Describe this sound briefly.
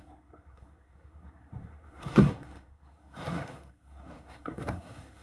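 A hand handles dried laundry in the open drum of an Indesit condenser tumble dryer: fabric rustles, with several sharp knocks and thunks against the drum and door.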